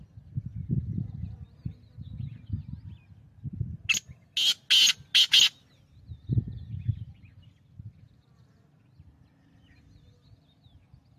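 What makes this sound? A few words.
francolin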